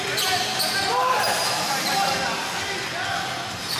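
Basketball court sound without crowd noise: a basketball bouncing on the hardwood during live play, with faint players' voices calling out.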